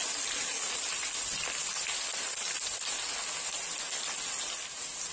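Batter-coated okra deep-frying in hot oil in a kadhai: a dense, steady sizzle and crackle that eases slightly toward the end, with a few light clicks as a ladle stirs.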